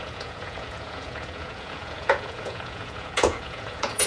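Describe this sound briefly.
Pot of apple pieces boiling on the stove for applesauce, a steady bubbling hiss.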